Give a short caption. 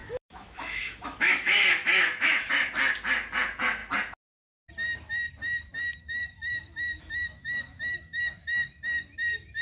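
Roosters crowing and ducks calling in a string of short clips that cut abruptly from one to the next.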